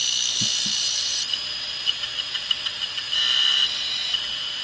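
Quantum ProDrive ELS hard drive running with its lid off: a steady high whine that changes about a second in, then a run of rapid ticks and a short screech near three and a half seconds in. It is the sound of a failing drive that no longer parks its heads correctly, its heads damaged after the rubber part in the head mechanism deteriorated, scraping.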